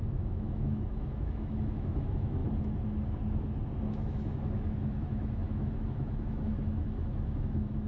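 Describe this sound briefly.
Cabin sound of a BMW 640d's twin-turbo straight-six diesel at motorway speed: a steady engine drone over heavy road and tyre rumble.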